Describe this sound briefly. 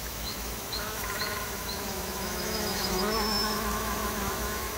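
Bees buzzing as they forage on flowering willow catkins.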